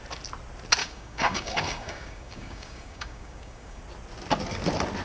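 A few sharp, scattered clicks and taps: one about a second in, a small cluster just after, and several more near the end, the loudest at the very end.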